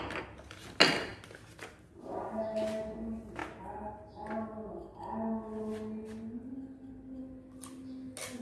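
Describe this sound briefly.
Eyeglass lens and frame being handled by hand, with a few sharp clicks and clinks of hard plastic or glass.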